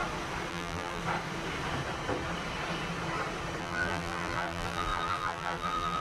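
Inside a running city bus: a steady engine and road rumble with rattling from the cabin. Two short high beeps sound about four and a half and five and a half seconds in.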